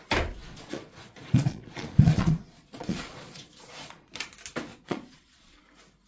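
Shrink-wrapped multipacks of canned cat food in cardboard trays being handled in a large cardboard box: cardboard scraping and rustling with a string of knocks, and a few dull thumps about one to two seconds in.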